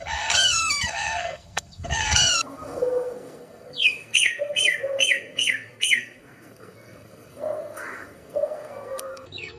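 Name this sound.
birds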